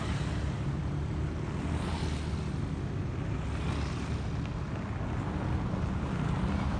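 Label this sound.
street traffic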